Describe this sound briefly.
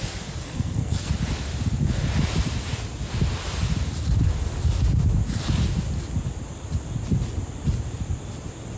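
Footsteps scuffing and trampling through dry leaf litter on a forest floor, irregular crunching and rustling of leaves throughout.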